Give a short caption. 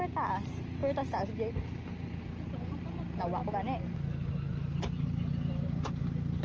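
A motor vehicle's engine running steadily, a low drone.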